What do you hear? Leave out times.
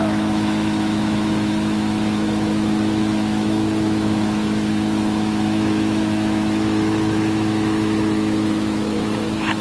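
Steady electrical hum made of several even low tones, unchanging throughout.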